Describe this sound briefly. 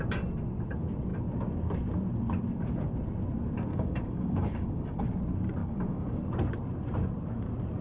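Small mine trolley train running on rails: a steady low rumble with frequent irregular clacks and knocks from the wheels and cars.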